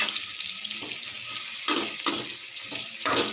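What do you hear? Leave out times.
Chopped chilies, shallots and lemongrass sizzling in hot oil in a steel wok, with a spatula scraping and knocking against the pan at irregular intervals as they are stirred. The aromatics are being fried until crisp and golden.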